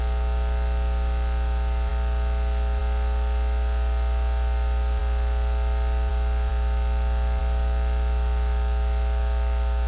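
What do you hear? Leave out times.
Steady electrical mains hum with a buzzy edge, unchanging and with no other sound over it.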